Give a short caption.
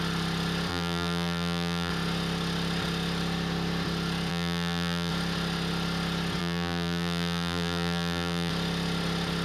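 Wheel Horse 5500 portable generator's overhead-valve engine running after its first start since a damaged rocker arm and push rod were repaired.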